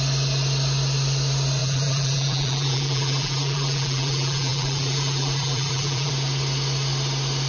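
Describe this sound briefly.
12-horsepower HSD ES929 electrospindle on a Techno CNC router running steadily at 8000 RPM: an even, unchanging hum with a hiss above it, very quiet and very smooth, with no significant vibrations, which the owner takes as good signs of the spindle's condition.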